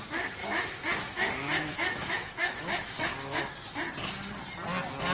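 Many birds calling over one another, with short pitched calls following each other several times a second.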